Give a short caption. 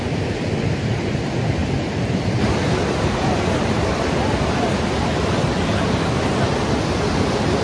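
Water of a small rocky waterfall and creek rushing over stones.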